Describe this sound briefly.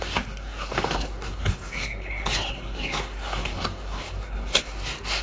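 Paper cards and banknotes rustling and tapping as they are handled.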